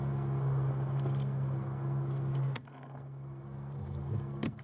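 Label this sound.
boat engine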